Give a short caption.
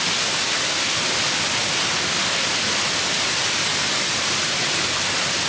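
Niagara's Horseshoe Falls plunging past a tunnel portal just behind the falling sheet of water: a steady, loud, unbroken rush of falling water, strongest in its hiss.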